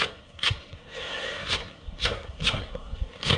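A chef's knife slicing a leek on a wooden cutting board: about seven sharp knife strokes against the board at an uneven pace, with a short crunching rustle of the leek about half a second in.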